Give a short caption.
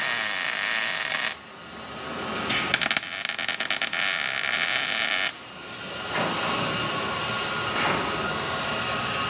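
Welder laying plug welds in sheet metal on a 1968 Camaro's quarter panel.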